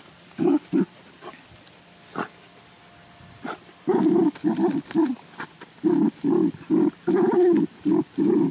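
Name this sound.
dog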